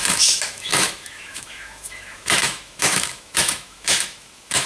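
Knife tip punching holes in plastic cling wrap stretched over a dish, each puncture a sharp pop. One comes about a second in, then a steady run about every half second from the middle on.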